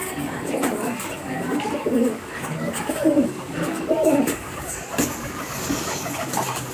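Rock pigeons cooing over and over in low, bending calls as they fight, with a few sharp wing flaps.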